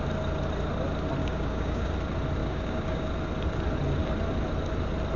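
Steady low hum of an engine idling, with a faint steady tone above it and a light hiss.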